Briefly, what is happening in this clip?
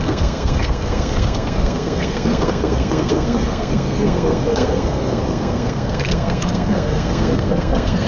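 Riding noise from a bicycle on a paved path: a steady low rumble with frequent small rattles and clicks.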